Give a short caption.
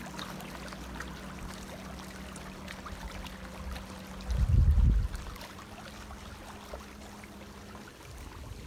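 Small waves lapping and trickling among the rocks at the sea's edge, under a steady low hum.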